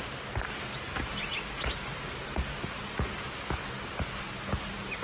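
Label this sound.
footsteps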